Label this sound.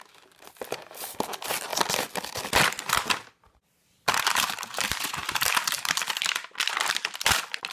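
plastic packaging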